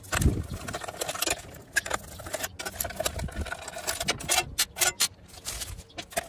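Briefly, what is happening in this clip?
Screwdriver taking the screws out of an engine computer's metal case: irregular metallic clicks, ticks and scrapes of the tool and screws against the lid.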